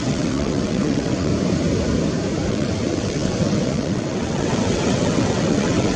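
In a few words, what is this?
wind and surf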